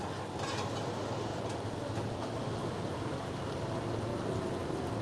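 Hủ tiếu rice noodles and bean sprouts sizzling steadily in a hot wok, with a couple of short metal clinks about half a second in.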